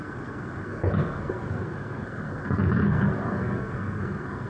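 Fireworks shells bursting: one sharp bang about a second in, then a louder cluster of several bangs in quick succession near the middle, over a steady hum of city traffic.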